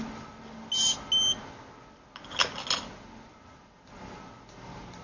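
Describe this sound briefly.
Clicks and taps from hands handling a small Arduino RFID door-lock prototype with a hobby servo.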